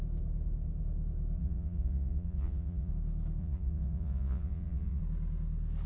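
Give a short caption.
Turbocharged Acura RSX's four-cylinder engine running steadily at low revs with no revving, a low drone heard from inside the cabin.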